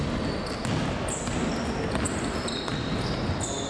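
Basketball being played on an indoor court: a ball bouncing, and sneakers squeaking several times in short high-pitched chirps.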